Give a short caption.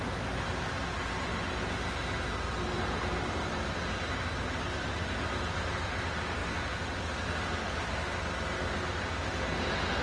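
Several stiff push brooms scrubbing a soaked, foamy silk carpet as water runs and splashes across it, making a steady noise of swishing bristles and flowing water.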